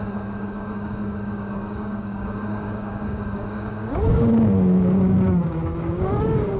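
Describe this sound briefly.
Electric motors of an FPV250 quadcopter on 6x3 carbon propellers, whining steadily at a low, even pitch while it rests in the grass.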